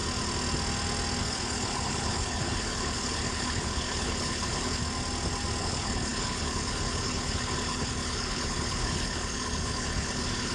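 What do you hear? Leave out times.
LDV G10 van's turbocharged petrol engine running at road speed, heard from inside the cabin, with a faint steady high whistle over the engine and road noise.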